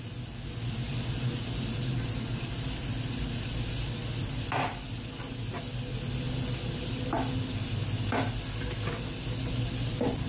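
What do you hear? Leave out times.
Steady kitchen hiss and low hum at the stove, broken by sharp clicks and knocks as a plastic cooking-oil bottle and food containers are handled and oil is poured into a frying pan, about seven clicks in all.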